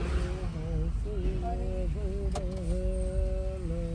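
Inside the cabin of a Maruti Suzuki A-Star, its small three-cylinder petrol engine and the tyres give a steady low rumble as the car drives slowly along. A wavering tune of held, gliding notes sits over it, and there is one sharp click about two and a half seconds in.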